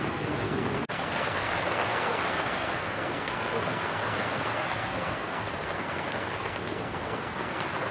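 Steady rain falling, an even hiss with no distinct drops, that cuts out for an instant twice.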